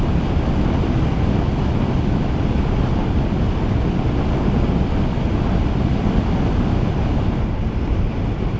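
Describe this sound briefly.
Steady wind rush over the microphone, mixed with engine and road noise from a Honda Giorno 160 scooter riding along a road.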